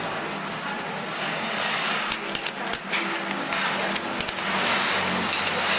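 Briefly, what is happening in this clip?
Steady mechanical hum like traffic or a motor.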